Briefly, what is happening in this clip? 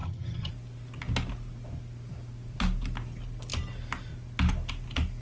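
Computer keyboard keys pressed a few at a time with pauses between, including control-key shortcuts, giving scattered sharp clicks over a steady low hum.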